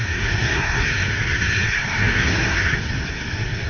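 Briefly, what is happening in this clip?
Skis hissing and scraping over packed, groomed snow on a continuous downhill run, with wind buffeting the action camera's microphone.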